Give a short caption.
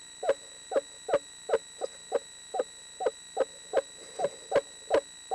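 Eastern screech owl calling inside the nest box.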